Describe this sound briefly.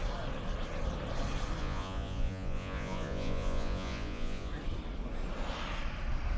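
The turbine engine of an RC scale Yak-130 jet whines while the model taxis on the runway, with wind rumbling on the microphone.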